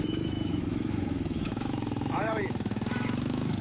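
Motorcycle engine running close by, a fast, even low pulsing from its exhaust, with a brief spoken word about halfway through.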